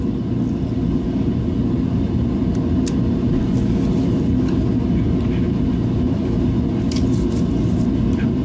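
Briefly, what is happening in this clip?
A steady low rumble throughout, with scattered small clicks and taps as the plastic shell halves of a Logitech Anywhere 3 mouse are handled, pressed together and screwed shut with a small screwdriver.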